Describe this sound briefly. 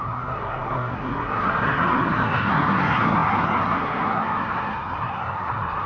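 A motor vehicle passing on the road.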